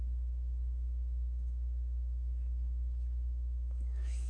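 Steady low electrical hum, with a short crunch of a bite into honey garlic fried chicken about four seconds in.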